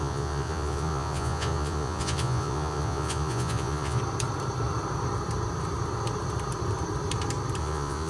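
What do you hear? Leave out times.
Fire burning hard inside a stainless steel drum tandoor: a steady low roar peppered with sharp crackles and pops.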